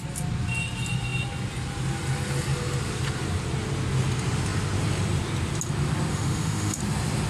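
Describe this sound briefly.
Steady low rumble of a running motor vehicle in the background, with a few light metallic clicks from a small spanner on the rocker-arm tappet adjusting screws as the valve clearances are set.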